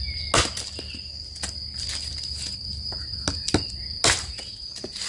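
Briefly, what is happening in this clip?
Tetrao Panus hatchet chopping small dry branches against a log.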